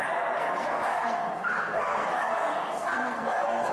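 Dog barking and yipping almost without pause, in a run of high-pitched calls that starts suddenly.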